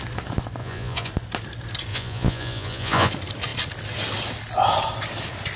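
Ice-fishing reel being worked against a big, hard-pulling lake trout: irregular mechanical clicking and rattling from the reel, with three sharp knocks in the first two and a half seconds.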